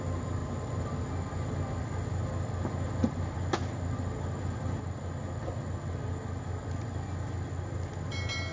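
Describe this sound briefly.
Hitachi Zaxis 210-5G crawler excavator's diesel engine running steadily with a low pulsing drone, and a few sharp knocks and clanks now and then.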